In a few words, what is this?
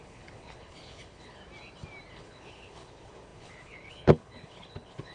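spatula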